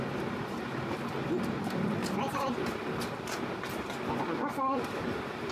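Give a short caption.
Scattered, irregular clicks and knocks of tools and parts during work under a car, over a steady background hiss.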